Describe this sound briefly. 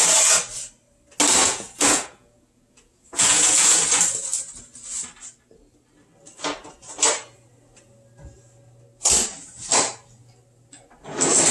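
Metal blade cutting through rolled pastry dough onto a granite countertop.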